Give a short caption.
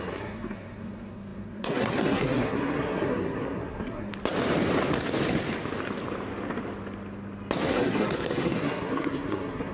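Weco 'Golden Phoenix' fireworks battery firing.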